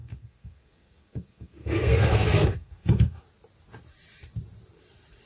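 Rotary cutter rolling through cotton fabric along an acrylic ruler on a cutting mat: one cutting pass lasting under a second, about one and a half seconds in, then a sharp knock and a few faint handling sounds.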